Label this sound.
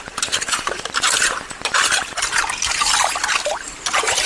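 splashing water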